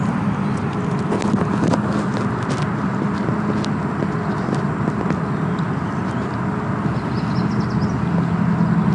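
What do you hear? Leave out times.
Alaskan malamute chewing on a rabbit carcass.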